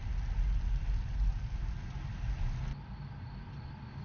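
Low road and tyre rumble inside the cabin of a Tesla, an electric car, driving slowly. About three seconds in it cuts off abruptly to a quieter cabin hum as the car stands still.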